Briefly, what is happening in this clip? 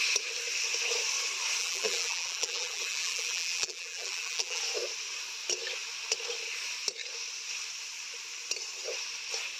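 Potato sticks frying in mustard oil and spice paste in a kadai, sizzling steadily, while a steel spatula stirs them with scattered scrapes and clinks against the pan.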